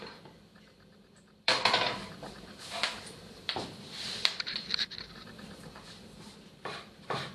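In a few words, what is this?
knife chopping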